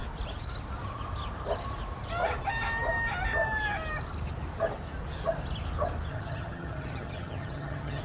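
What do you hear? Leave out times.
Farmyard sounds.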